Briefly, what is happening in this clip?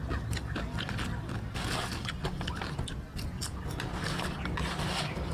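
Crispy small crabs being chewed: many sharp, irregular crunches and crackles of the shells.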